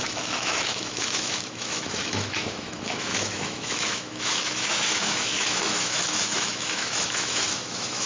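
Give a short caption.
Thin disposable plastic gloves crinkling and rustling as they are pulled on and pressed over the hands.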